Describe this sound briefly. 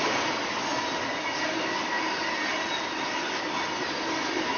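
BNSF intermodal freight cars rolling past at steady speed: the continuous rumble and clatter of steel wheels on rail, with a thin, steady high whine from the wheels.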